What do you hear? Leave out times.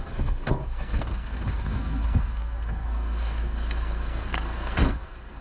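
Pickup truck cab: steady low engine and road rumble as the truck rolls slowly over a rough, potholed lane, with a few sharp knocks along the way.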